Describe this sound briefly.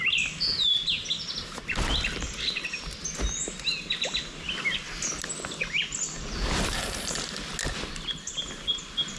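Songbirds chirping and singing steadily, with a few sharp clicks and a soft swish from casting and working a spinning rod and reel.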